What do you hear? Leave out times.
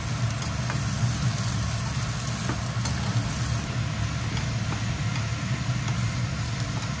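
Sweet potato slices sizzling in oil in a frying pan, over a steady low hum.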